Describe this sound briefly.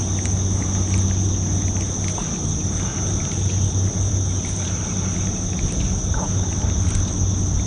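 A steady high-pitched insect drone over a low steady hum.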